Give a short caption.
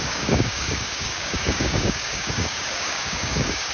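A tall waterfall, its water pouring down a sandstone cliff onto a rock ledge and pool, making a steady, loud rushing hiss.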